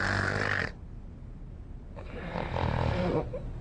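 A woman snoring in her sleep, twice: a loud snore at the start, then a softer one about two seconds in.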